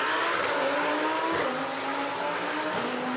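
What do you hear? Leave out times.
Twin-turbo Lamborghini Huracán V10 launching hard off the drag-strip start line and accelerating, its engine pitch climbing and falling back through several upshifts.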